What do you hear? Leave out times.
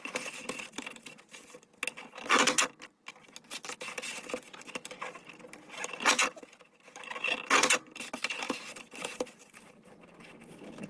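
Tim Holtz lever-action paper trimmer with a crinkle-edge blade chopping through paper.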